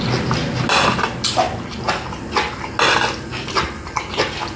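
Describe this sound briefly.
Metal forks clinking and scraping on a ceramic plate, with chewing, in irregular short clicks. A few knocks stand out louder than the rest.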